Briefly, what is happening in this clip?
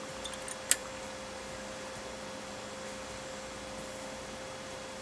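CHINO EL100-06 dotting-type chart recorder running with a steady hum.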